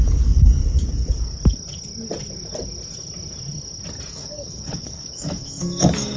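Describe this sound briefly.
Insect chorus, one steady high-pitched trill.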